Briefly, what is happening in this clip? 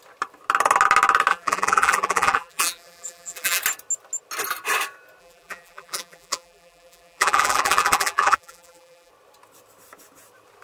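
Cast-iron tamagoyaki pan clanking and scraping as it is lifted and set down on a gas stove's metal grate.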